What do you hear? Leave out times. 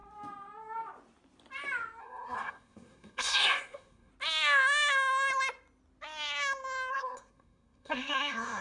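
Cats meowing and yowling loudly: distress calls from cats being restrained for an injection.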